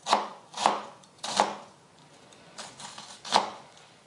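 Chef's knife slicing an onion into slivers on a wooden cutting board: about five separate strokes, each ending in a knock of the blade on the board, with a short pause after the third.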